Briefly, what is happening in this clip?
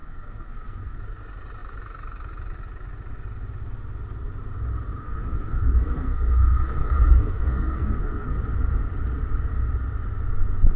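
Motorcycle riding in traffic, heard muffled through a camera sealed in its waterproof case.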